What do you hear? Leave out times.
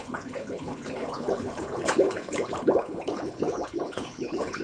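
Pigs eating wet feed from a trough: irregular slurping and smacking of snouts in the sloppy mash.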